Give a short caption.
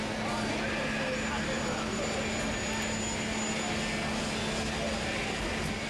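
Steady outdoor street ambience: traffic noise and the chatter of people nearby, under a constant low hum.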